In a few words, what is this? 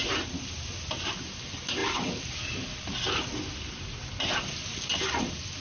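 wok stir-fry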